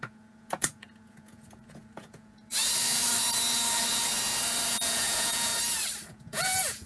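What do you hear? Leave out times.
Cordless drill running.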